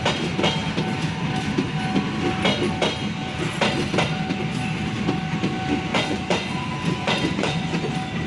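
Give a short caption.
Passenger train coaches rolling past close by: a steady rumble with repeated clicks of the wheels over the rail joints.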